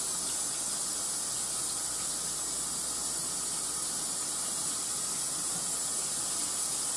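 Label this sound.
water tap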